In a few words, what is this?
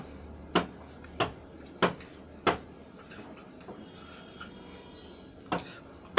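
knocking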